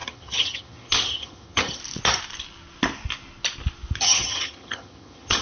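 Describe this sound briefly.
Sneaker soles stepping on and grinding small miniature figurines and their square bases against a hard floor.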